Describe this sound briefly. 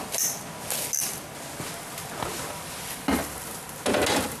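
Plastic cling wrap crinkling and rustling as it is pulled over a bowl, with a few sharp clicks and rattles.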